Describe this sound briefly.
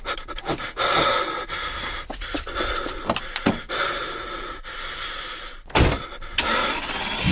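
Rapid, heavy panting breaths.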